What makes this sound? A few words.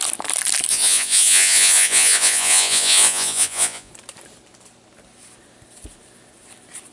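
card pack wrapper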